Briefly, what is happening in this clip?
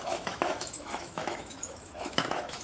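Heavy Shire dray horses stand in brass-decorated harness on brick paving, making a dense, irregular run of clicks and knocks from shifting hooves and jingling harness chains and fittings.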